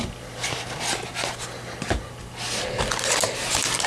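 Trading cards being handled, with scattered light taps and slides of card stock, then the crinkle of a foil card-pack wrapper growing louder over the last second or so.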